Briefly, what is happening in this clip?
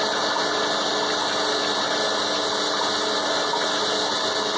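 TIG welding arc burning steadily, an even hiss with faint steady tones.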